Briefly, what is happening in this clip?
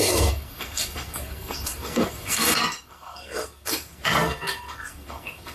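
Close-up eating sounds.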